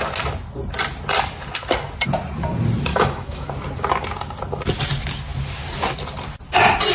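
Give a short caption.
Kitchen knife chopping a red chili and green onions on an end-grain wooden cutting board.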